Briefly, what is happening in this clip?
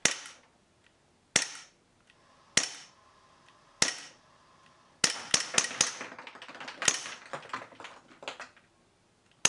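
Well G197 gas blowback airsoft pistol firing, each shot a sharp crack from the gas blast and the slide cycling.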